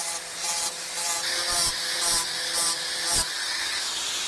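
Angle grinder with a sanding disc running and pressed in short repeated strokes, about two a second, against the rough-cut ribs of a ribbed plastic riser, smoothing them so a grommet gasket can seat. The strokes stop a little after three seconds in and the grinder runs on without touching the work.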